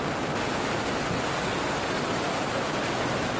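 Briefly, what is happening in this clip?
Heavy rain pouring down steadily, a dense even hiss of a downpour.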